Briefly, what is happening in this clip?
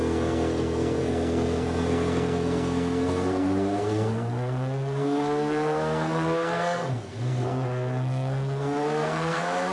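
The inline-four engine of a first-generation MV Agusta F4 750 runs at a steady idle.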